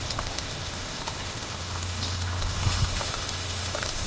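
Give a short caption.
Steady trickling and splashing of water running into a small garden pond, with a low hum underneath.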